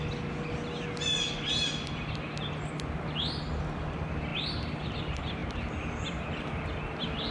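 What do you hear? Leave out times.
Small songbirds giving short, high chip calls scattered throughout.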